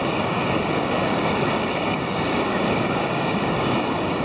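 Whitewater rapids rushing in a loud, steady wash of water noise.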